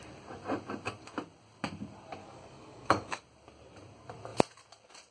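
Clear plastic shrink-wrap being slit and peeled off a product box by hand: scattered light clicks, taps and crinkles, with one sharp click about three-quarters of the way through.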